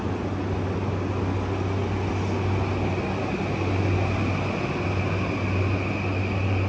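JR East E235-series electric train pulling out of a station, its Toshiba hybrid SiC VVVF inverter and traction motors whining as it accelerates, over a steady low hum of the running gear. A high whine holds steady and rises slightly in pitch as the train gathers speed.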